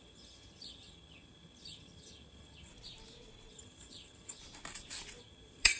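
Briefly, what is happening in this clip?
Knife clicking sharply against a plate a few times as tomatoes are sliced, over steady chirping of small birds.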